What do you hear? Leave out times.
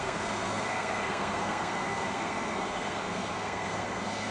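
Combine harvester cutting a cereal crop, its engine and threshing machinery running as a loud, steady drone with a thin high whine over it.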